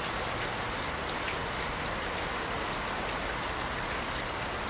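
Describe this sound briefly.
Steady rainfall, a dense even hiss with scattered individual drops heard as small ticks.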